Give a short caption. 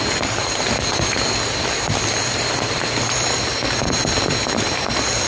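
Light drizzle in rainforest: scattered drops ticking on leaves and the tent, over a steady high-pitched frog chorus.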